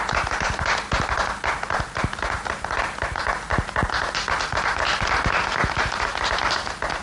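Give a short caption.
A few people applauding by hand.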